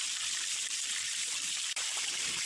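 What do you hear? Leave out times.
Fish steaks sizzling steadily in hot oil in a steel kadai, a continuous crackling hiss.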